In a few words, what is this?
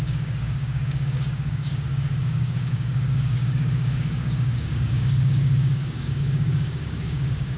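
motor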